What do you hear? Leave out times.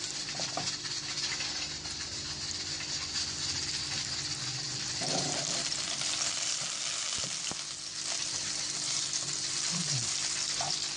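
Desi ghee melting and sizzling in a hot nonstick pan, a steady crackling hiss, while a metal spoon stirs it around the pan.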